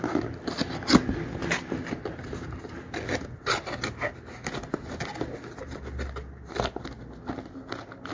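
A small cardboard box being opened by hand: its flaps pulled open and the card rubbed and handled, giving irregular scrapes, rustles and light taps.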